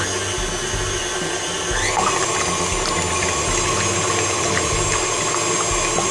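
Stand mixer motor running with its wire whisk spinning through egg whites in a stainless steel bowl, beating them towards the frothy stage. It is a steady whine that rises in pitch and gets a little louder about two seconds in.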